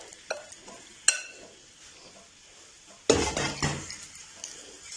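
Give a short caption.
Marinated chicken being scraped out of a glass bowl into a non-stick frying pan, with a few light clinks of the bowl on the pan.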